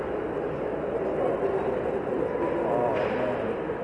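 Steady crowd and game din of a hockey arena during play, with a faint distant shout about three seconds in.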